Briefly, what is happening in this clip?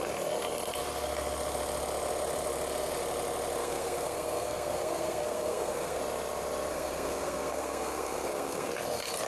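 Handheld percussion massage gun running steadily, its motor buzzing as the head is worked against a person's shoulder and upper back.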